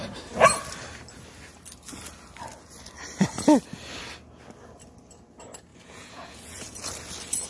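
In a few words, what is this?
dog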